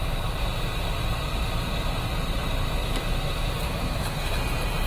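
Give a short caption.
Steady fan-like whir and hiss from workbench equipment.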